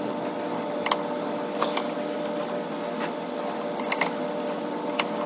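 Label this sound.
handling clicks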